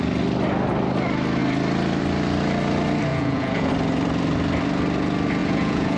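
Air-cooled V-twin engine of a 1999 Yamaha Road Star 1600 motorcycle running steadily, its pitch shifting slightly about two and a half seconds in.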